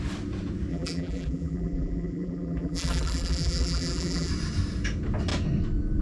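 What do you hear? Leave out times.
Inside the cab of a Stadler ABe 4/8 electric railcar.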